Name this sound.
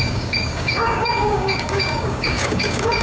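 animal call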